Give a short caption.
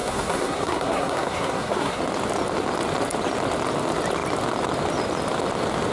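Steady rain falling on stones and the river's surface: an even hiss of many fine drops that does not change.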